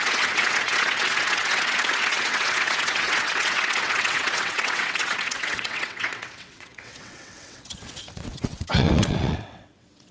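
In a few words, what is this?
applause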